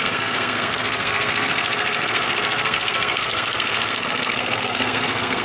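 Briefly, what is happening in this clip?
Spark from the number four plug wire of a 2.0 L four-cylinder VW Jetta jumping to a test light as a rapid, even ticking, over the steady sound of the engine idling. It is a nice strong spark, showing a good plug wire.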